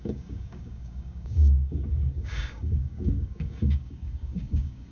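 Dull knocks and thumps with light clicks as an autopilot controller and a small screwdriver are handled on a boat's dash console, with a short hiss about two and a half seconds in. It stops abruptly near the end.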